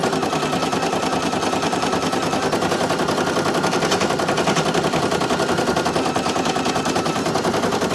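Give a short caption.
Brother PE800 single-needle embroidery machine stitching fast: a rapid, steady needle clatter with a faint motor whine that steps slightly up and down in pitch as the hoop moves.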